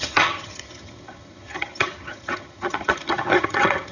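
Kittens scuffling on a plush cat bed: irregular scratches and soft taps of paws and claws on fabric, with a sharp one just after the start and a busy flurry near the end.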